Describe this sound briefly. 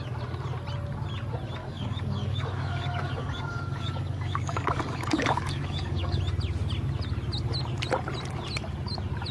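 Ducklings peeping nonstop in quick, high-pitched chirps, with a few louder calls now and then, over a low steady hum.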